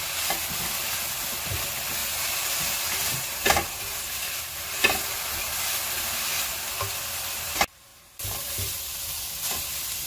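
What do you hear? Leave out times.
Vegetables sizzling as they are stir-fried in a stainless steel pan with a silicone spatula: a steady hiss.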